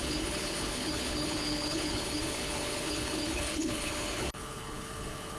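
Desktop FDM 3D printer running a print: its stepper motors whine in shifting tones as the print head moves, over a steady hiss. Near the end it cuts off suddenly to a quieter steady hum.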